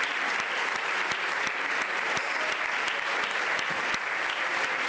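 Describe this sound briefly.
Large audience applauding: dense, steady clapping from many hands.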